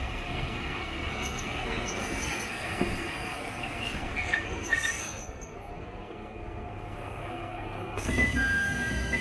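Tsugaru Railway Tsugaru-21 diesel railcar running in along the platform and drawing to a stop, its engine a steady low rumble with short brake squeals about halfway through. Near the end a louder noisy burst comes in with two steady high tones.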